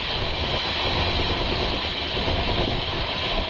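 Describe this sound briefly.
Running noise of a Shatabdi Express at speed, heard from inside the coach.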